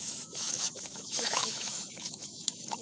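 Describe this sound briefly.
French Bulldog biting and chewing leaves off a leafy plant.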